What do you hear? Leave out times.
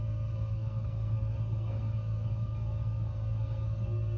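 Gas fireplace burning: a steady low rumble from the burner flames.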